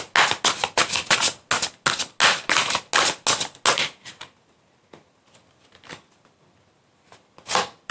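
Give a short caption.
A deck of oracle cards being shuffled by hand.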